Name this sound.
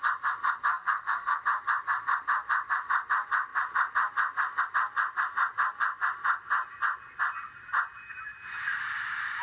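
model train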